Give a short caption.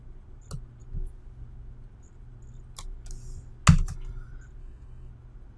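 About eight scattered clicks of a computer mouse and keyboard.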